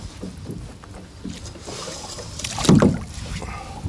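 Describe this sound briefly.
A pike thrashing in a landing net at the water's surface, splashing in bursts.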